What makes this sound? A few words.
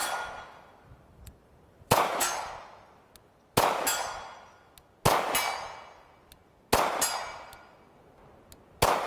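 pistol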